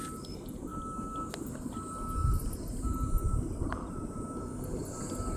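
A vehicle's reversing alarm beeping steadily, one half-second beep about every second, over a low rumble.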